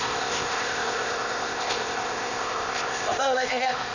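Car idling at a standstill: a steady hum with a faint, even whine running through it. A voice speaks briefly near the end.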